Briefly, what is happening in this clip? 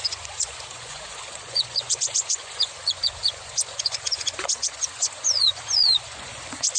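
Van Hasselt's sunbird (kolibri ninja) singing: long, tightly packed runs of thin, high chirps and short sweeping whistles, over a steady faint hiss.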